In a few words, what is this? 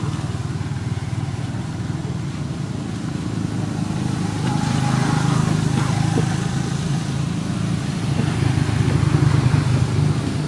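road traffic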